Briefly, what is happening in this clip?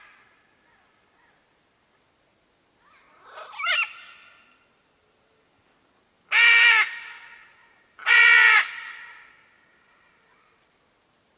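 Red macaw (arara-vermelha) squawking.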